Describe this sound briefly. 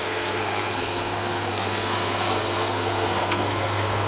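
Competition trial truck's engine running hard and steady as the truck climbs a steep slope, with a steady high whine over the engine note.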